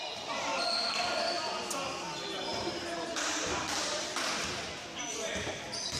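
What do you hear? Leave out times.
Basketball game in a large gym: a ball bouncing on the court floor amid spectators' and players' talk and shouts, all echoing in the hall.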